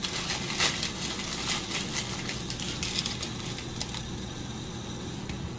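Light kitchen handling noises at the stove: faint crackles and scattered small clicks over a steady low background hum.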